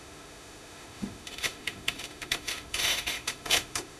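Metal washer and wing nut clicking and rattling against a steel carriage bolt as they are threaded on and spun by hand: a quick, irregular run of small clicks starting about a second in.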